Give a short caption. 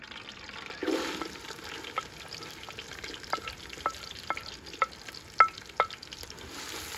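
Chopped onions frying in hot oil in a pot.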